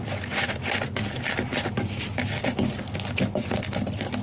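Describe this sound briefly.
Hands squeezing and pulling thick foamy slime, making crackling, popping sounds.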